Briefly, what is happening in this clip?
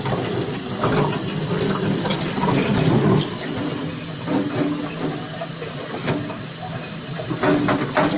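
Kitchen faucet running a thin stream into a stainless-steel sink, with irregular splashes and patters as a cat paws at and drinks from the water.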